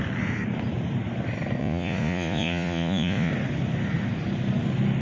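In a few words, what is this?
engine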